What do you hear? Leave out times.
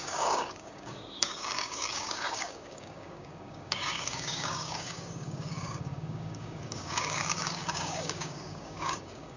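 A metal spoon scrapes and stirs thick, sticky plum pickle cooked with molasses jaggery in a cooking pan.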